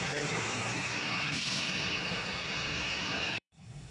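Steady road-vehicle noise heard from inside a car, with one short, loud hiss of air about one and a half seconds in. The sound cuts off abruptly shortly before the end.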